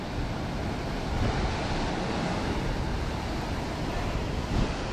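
Steady rush of a fast, heavy river current churning into white water, with wind on the microphone.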